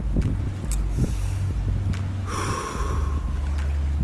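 A person's short breathy snort about two and a half seconds in, over a steady low rumble of wind on the microphone.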